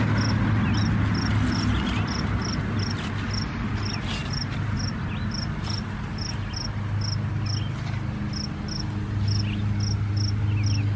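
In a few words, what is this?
cricket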